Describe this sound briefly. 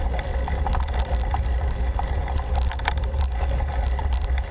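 A bicycle ridden fast over a dirt forest trail: a steady heavy rumble from the tyres and wind buffeting the camera, with small rattles and clicks from the bumps throughout.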